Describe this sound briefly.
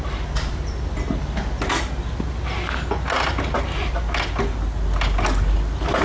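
Kick-starter and controls of a 1949 Harley-Davidson FL Panhead being worked for a cold start: scattered sharp mechanical clicks and clacks at irregular intervals, with the engine not yet firing.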